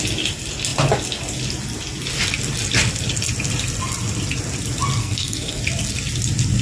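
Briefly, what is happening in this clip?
Fish tails frying in hot oil in a pan: a low, steady sizzle with scattered small pops and crackles.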